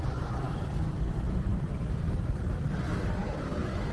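Busy street ambience: a steady rumble of motor traffic.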